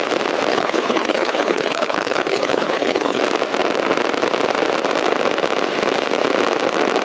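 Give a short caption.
Fireworks display: an unbroken barrage of many bursts and crackles at a steady level.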